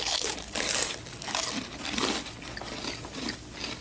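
People chewing and crunching caviar on buttered bread: a run of short crunching and mouth noises, busiest in the first second and fainter after.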